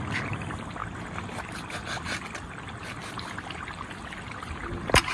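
Plastic dairy-cream pouch being handled and slit open with a knife: faint crinkles and small ticks, then one sharp click a little before the end. Underneath, a steady watery hiss from the curry simmering in the kadai.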